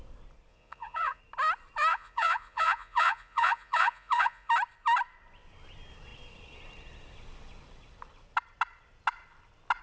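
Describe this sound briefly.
Wild turkey gobbling.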